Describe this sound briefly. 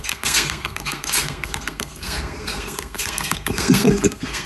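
Cockatoo clicking and grinding its beak close by: quiet, rapid dry clicks and scrapes.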